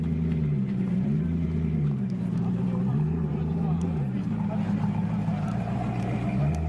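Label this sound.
car engine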